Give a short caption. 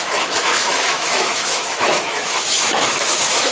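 Several bullmastiffs crowding round for treats, making dog noises.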